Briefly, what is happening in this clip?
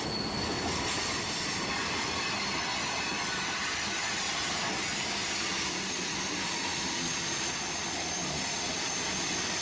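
Freight train cars rolling past: a steady rumble of steel wheels on rail, with high, steady wheel squeal ringing over it.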